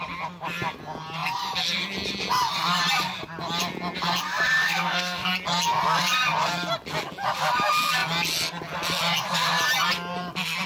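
A flock of domestic geese honking, with many overlapping calls throughout. They are geese in breeding season, which is a lot louder than normal.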